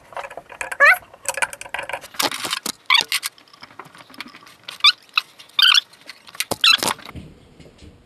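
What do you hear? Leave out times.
Metal hand tools clicking, scraping and knocking against the pulley of an electric motor as it is worked loose, with several short metallic squeaks.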